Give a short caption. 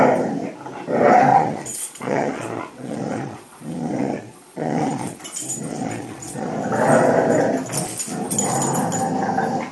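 Dogs growling in play while tugging on a rope toy, in repeated bouts with short breaks between them.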